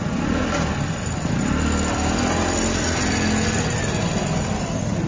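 A small motorcycle engine running close by, its steady note getting louder through the middle and easing off near the end, over street market noise.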